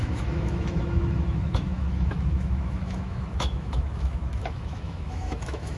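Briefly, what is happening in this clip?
Scattered light knocks and clicks of 3-inch PVC pipes and wye fittings being handled and turned, over a steady low rumble.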